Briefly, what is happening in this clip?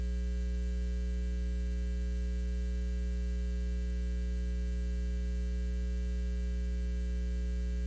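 Steady low electrical hum, with fainter higher humming tones stacked above it and nothing else.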